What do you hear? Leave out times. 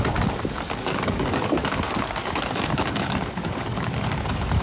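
Steady rain on wet pavement with city traffic.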